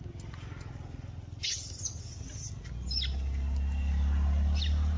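A low engine-like rumble that grows louder about two and a half seconds in and then holds steady. A short, sharp high chirp or squeak cuts in about one and a half seconds in.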